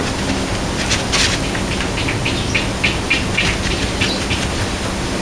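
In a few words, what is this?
cat paw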